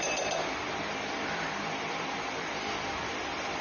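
A few quick light clicks as a plastic measuring spoon knocks against a steel flour sieve, followed by a steady background hum.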